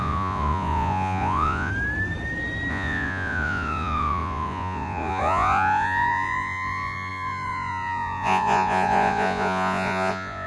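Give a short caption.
Fire engine siren wailing, each cycle rising quickly and falling more slowly.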